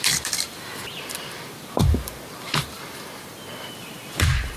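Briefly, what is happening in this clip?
Splitting firewood by batoning a hatchet: a short log is used as a mallet on the hatchet's back, giving a long series of irregularly spaced sharp wooden knocks and cracks as the wood splits.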